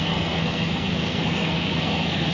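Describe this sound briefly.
Mercedes-Benz O405N2 city bus engine running, heard from inside the passenger cabin as a steady low hum with a few faint ticks.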